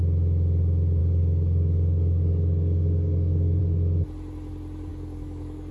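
Exhaust of a 2005 Toyota Prius's 1.5-litre four-cylinder engine running steadily, heard from beneath the car. A deep, louder drone with a strong low hum lasts until about four seconds in. Then it drops to a quieter, smoother running sound with a faint steady hum.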